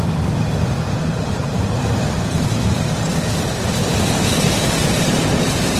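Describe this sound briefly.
London Underground S-stock cars rolling past with wheel clatter.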